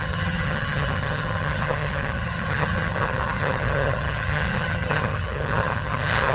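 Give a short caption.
Sea-Doo personal watercraft engine running steadily at speed.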